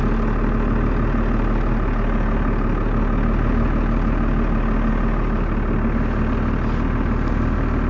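Pickup truck engine running slowly and steadily in four-wheel-drive low range, creeping forward under load as it tows a shed on a chain.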